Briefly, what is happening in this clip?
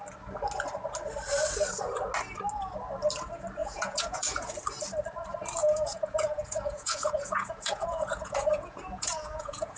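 Close-up eating sounds of seafood being eaten by hand and with a spoon: lip smacking, finger sucking and chewing, with scattered sharp clicks of a spoon and shells against plates.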